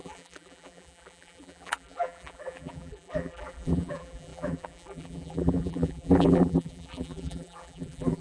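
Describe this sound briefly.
Sheep bleating.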